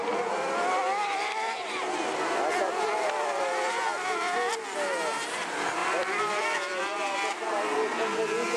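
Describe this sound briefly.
Several single-seat racing buggy engines revving hard, their pitch rising and falling continuously as the buggies accelerate and brake around a dirt track.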